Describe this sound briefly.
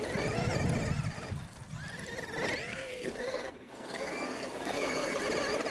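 Traxxas X-Maxx RC monster truck's electric motor whining, its pitch rising and falling over and over as the throttle is worked.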